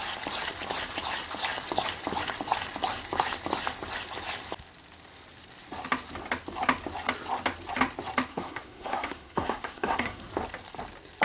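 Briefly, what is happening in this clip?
Wooden spatula stirring and scraping thick moong dal halwa in a pan as it roasts in ghee, with sizzling underneath.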